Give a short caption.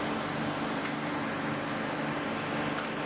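Steady hum and noise of machinery in an aluminium extrusion plant, the roller conveyor line and plant equipment running, with a couple of faint clicks.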